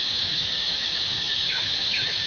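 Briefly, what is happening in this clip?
Steady high-pitched drone of an insect chorus.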